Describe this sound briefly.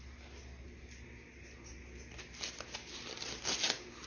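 Plastic wrapping and a rolled diamond-painting canvas crinkling and rustling in irregular bursts as a tightly packaged kit is unwrapped and unrolled.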